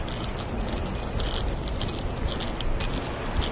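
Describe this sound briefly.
Steady rushing of the Alaknanda river running high and muddy, swollen by heavy rain.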